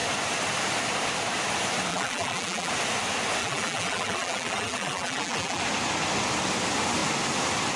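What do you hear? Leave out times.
A steady, loud rushing noise that holds even throughout, with no rhythm, pitch or separate knocks in it.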